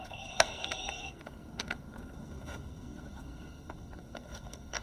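Plastic spinning wheel of a toy playset turned by hand, clicking irregularly: one sharp click about half a second in, then scattered lighter clicks. A brief ringing tone sounds during the first second.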